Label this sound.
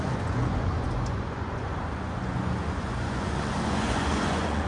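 motorcycle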